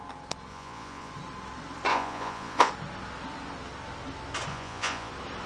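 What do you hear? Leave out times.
Metal clinks and knocks of hand tools and bolts while a scooter's CVT transmission cover is being removed.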